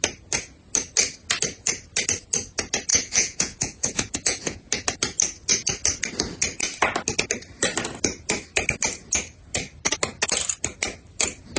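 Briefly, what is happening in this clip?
Hobby nippers snipping plastic Gunpla parts off their runners.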